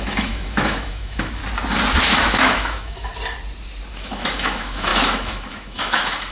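Wooden boards being handled in a plastic bucket, knocking and scraping against each other and the bucket: a couple of sharp knocks about a second in, then longer scrapes around two seconds in and again near the end.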